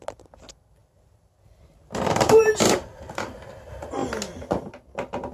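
Handling noise from a camera being turned by hand: a few light clicks, a short pause, then loud rubbing and scraping against the microphone for about three seconds before it dies away.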